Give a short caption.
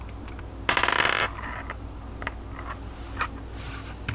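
Sharp plastic clicks from a B-Daman marble-shooting toy.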